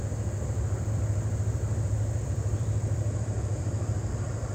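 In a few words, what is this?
diesel locomotive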